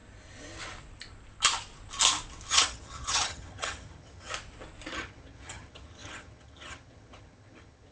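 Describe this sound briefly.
Prawn crackers (kerupuk udang) being bitten and chewed close to a clip-on microphone.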